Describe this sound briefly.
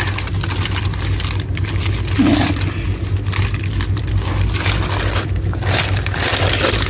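Clear plastic packaging bag crinkling and rustling in short bursts as it is handled, over a steady low hum.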